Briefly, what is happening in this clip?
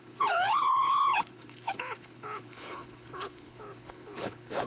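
Newborn miniature dachshund puppy crying: several drawn-out, high-pitched cries that waver in pitch.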